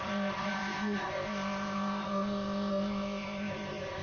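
Pirate-ship fairground ride's horn sounding one long, loud, steady blast at a single pitch, like a ship's horn.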